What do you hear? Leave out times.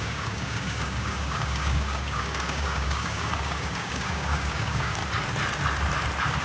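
Model railway trains running on the layout: the steady low hum of the locomotive motors with a rattling of wheels on the rails.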